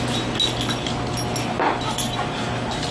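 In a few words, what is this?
dog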